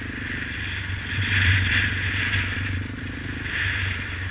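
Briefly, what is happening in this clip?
2006 Suzuki KingQuad 700's single-cylinder engine running as the ATV rides a rough trail.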